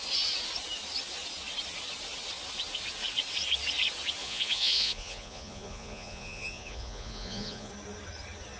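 Rainforest ambience: a dense high-pitched insect chorus with bird chirps, which cuts suddenly about four and a half seconds in to a sparser bed of scattered short bird calls over a low steady hum.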